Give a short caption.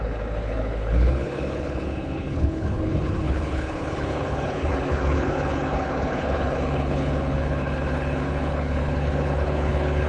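Bobcat 863 Turbo skid steer's diesel engine running steadily.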